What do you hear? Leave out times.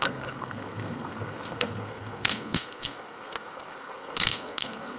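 Dry wooden sticks cracking and knocking as kindling is snapped and laid in a stone fire pit: a string of irregular sharp snaps.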